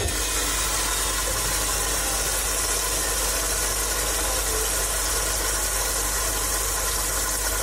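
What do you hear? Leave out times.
Bosch Classixx 6 front-loading washing machine tumbling a wet pillow: the drum turns with water sloshing over the steady sound of the machine running.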